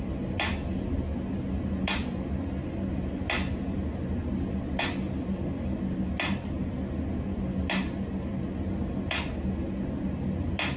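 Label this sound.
metronome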